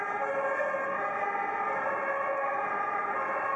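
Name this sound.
fire truck siren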